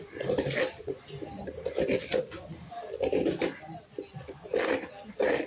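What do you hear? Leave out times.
Hands scraping and scooping the stringy pulp and seeds out of a hollowed pumpkin while a plastic carrier bag crinkles, in a long run of irregular scrapes and rustles.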